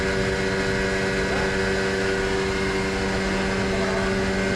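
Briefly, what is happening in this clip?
A 2006 Haas VR-9 5-axis vertical machining center running under power: a steady mechanical hum with several steady tones.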